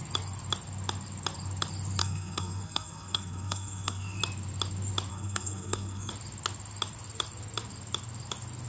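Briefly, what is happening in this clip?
A golf ball bouncing again and again on the steel head of an 8-pound sledgehammer.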